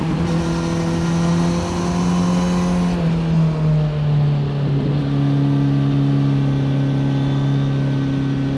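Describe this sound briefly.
Kawasaki Z900's inline-four engine through an Ixil SX1 full exhaust system, running under way with engine speed changing as it rides through corners.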